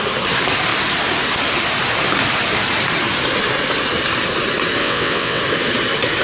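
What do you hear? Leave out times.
Steady outdoor hiss with a few sharp knocks on top.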